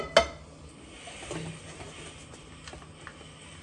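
A dark nonstick pan set down on a gas stove's grate: two metal clanks in quick succession with a short ring. A low, faint background hum follows.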